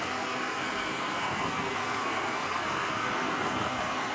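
Steady outdoor background noise: an even, unbroken hiss with no distinct events.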